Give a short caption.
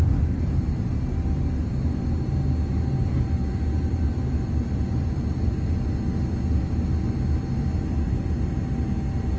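Steady low rumble inside the cabin of a Boeing 787-9 with Rolls-Royce Trent engines.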